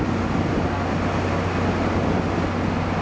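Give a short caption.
Airport ground noise.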